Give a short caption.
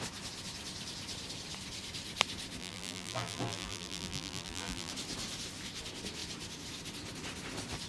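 Fingers rubbing and kneading wet hair against the scalp in a head massage: a soft, steady rustling.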